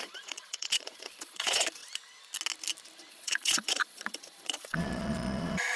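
Short clicks, taps and rustles of hands working masking tape onto a cast brake caliper and handling small tools on a bench. About four and a half seconds in, a steady hum with a few constant tones takes over.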